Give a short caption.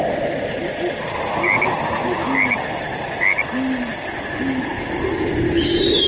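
Frogs croaking in a chorus, with short calls overlapping throughout. High chirps come in quick sets of three several times, over a steady high tone.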